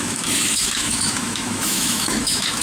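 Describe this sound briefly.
An automatic screen printing machine for oil filters running, with its steel filter canisters clinking and clacking against one another and the conveyor many times over a steady machine hum. Short hissing bursts come and go throughout.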